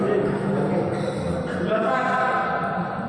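Indistinct voices of people talking in a large, echoing indoor hall, in two short spells: right at the start and again a little past the middle.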